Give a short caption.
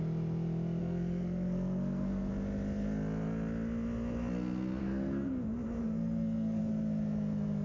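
Kawasaki Ninja 650's parallel-twin engine through an Arrow full-system exhaust, heard from on the bike with wind noise underneath.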